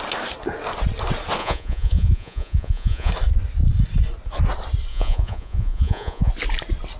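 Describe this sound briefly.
Irregular close-up handling noise: rustling of clothing and gear with scrapes and knocks from hands working about an inflatable boat.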